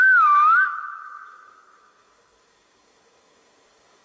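A person whistling one short note that wavers up and down twice in under a second, its echo hanging on for about another second in a large hard-walled hall. It is a call for a reply to be copied.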